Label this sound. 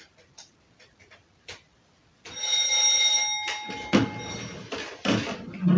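doorbell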